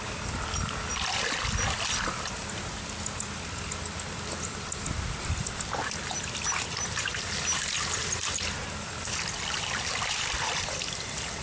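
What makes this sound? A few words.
water splashing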